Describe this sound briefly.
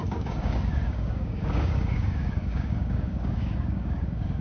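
Harley-Davidson V-twin cruiser engines running, with throttle blips that rise and fall in pitch.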